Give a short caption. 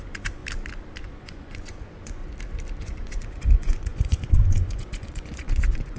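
Pink plastic fidget cube worked close to a microphone: a dense run of quick small clicks and rattles from its joystick and buttons.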